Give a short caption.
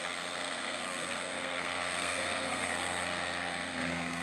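Massey Ferguson 5200 four-wheel-drive tractor's diesel engine running steadily under load while it pulls a grain drill.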